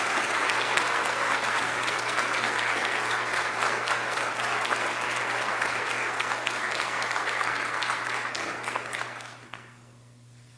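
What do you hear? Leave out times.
Audience applauding steadily.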